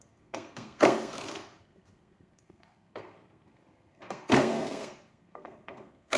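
Cordless power driver spinning a 10 mm socket on a short extension in three runs of about a second each, undoing the bolts that hold the lower front support bar, with a few small knocks between.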